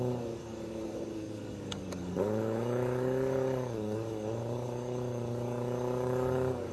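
Mazda Protege's 1.6-litre four-cylinder engine with automatic transmission, held at a steady high pitch under throttle. It eases off about half a second in, comes back on with a rising note near two and a half seconds in, holds, and falls away again shortly before the end.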